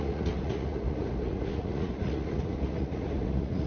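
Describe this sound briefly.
Passenger train running through a tunnel, heard from the side of a moving coach: a steady rumble of wheels on the rails.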